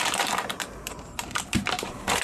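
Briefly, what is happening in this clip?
Stiff plastic blister packaging crinkling and crackling as an action figure and its parts are pulled out of the tray.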